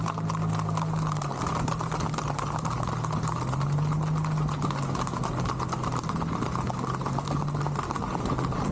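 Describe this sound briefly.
Horses' hooves clip-clopping on an asphalt road in a fast, even rhythm under riders. A low steady hum that wavers in pitch runs alongside.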